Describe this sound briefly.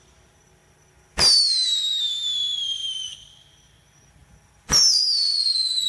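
Whistling fireworks. One shrill whistle ends early on.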